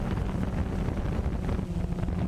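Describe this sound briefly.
Camera drone's propellers humming steadily, the pitch dipping and wavering several times as it manoeuvres, with wind rushing over the microphone.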